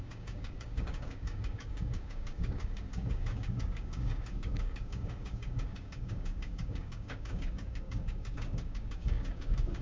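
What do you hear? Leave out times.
Bus engine running steadily under way, a low, evenly pulsing rumble heard from the driver's cab.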